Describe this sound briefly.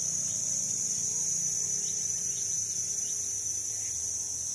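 Steady high-pitched chorus of insects, unbroken throughout.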